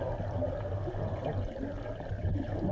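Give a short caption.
Muffled rushing and gurgling of water heard from underwater, as a swimmer moves through a clear freshwater spring.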